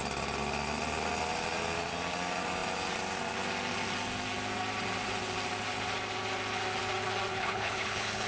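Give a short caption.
Yamaha RMAX unmanned helicopter's two-stroke twin engine starting up and running with a rapid putter.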